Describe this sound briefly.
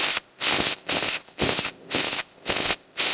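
Stick welding on steel plate in short pulses.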